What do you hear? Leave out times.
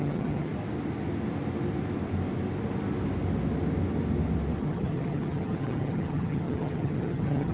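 Cabin sound of a Gillig hybrid transit bus under way: the Cummins ISB6.7 diesel and Allison hybrid drive running with road noise, a steady low rumble.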